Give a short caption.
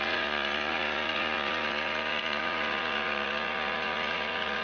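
Small gasoline engine of a backpack power sprayer running steadily at a constant speed while it pumps pesticide out through the spray lance.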